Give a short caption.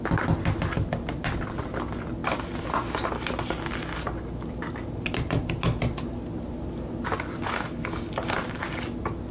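Small plastic scoops clicking and scraping against plastic trays as dry powder mix is scooped from paper packets, with light paper rustling; faint, irregular clusters of clicks and taps.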